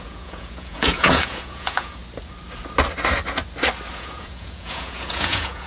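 A cardboard shipping box being handled and turned over: a sharp knock about half a second in, then light scrapes and taps, and a serrated folding knife slicing into the cardboard near the end.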